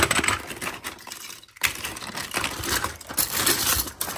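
Toys clattering and rattling together as they are handled, many quick clicks, with a short pause a little after a second in.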